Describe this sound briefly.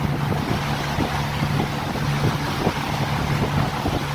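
Speedboat under way: its engine runs with a steady low hum under a constant rush of wind and water.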